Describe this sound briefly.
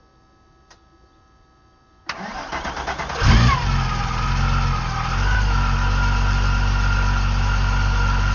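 Supercharged VW VR6 engine starting for the first time.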